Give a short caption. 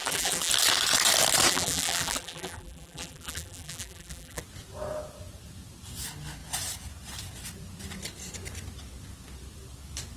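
Foil Yu-Gi-Oh! booster pack wrapper crinkling as it is torn open.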